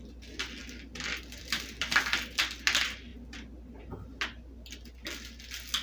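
Sprinkles pinched from a bowl and scattered over a chocolate-dipped pretzel rod, falling onto a paper plate as irregular short rustles and light ticks, over a faint low hum.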